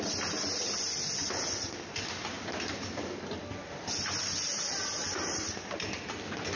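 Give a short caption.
Automatic carton packaging machinery running with steady mechanical clatter and clicking.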